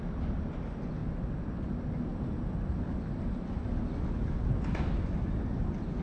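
Steady low rumble of an electric scooter rolling along a city street, with a brief knock about four seconds in.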